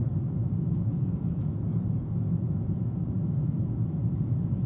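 Steady low rumble of an airliner's cabin in flight: engine and airflow noise heard from inside the passenger cabin.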